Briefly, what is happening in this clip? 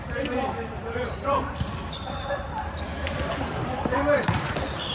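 Indoor volleyball play.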